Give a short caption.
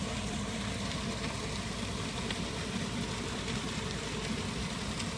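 Concrete lorry running steadily with its engine and discharge machinery going while it pours concrete down its chute around a steel post.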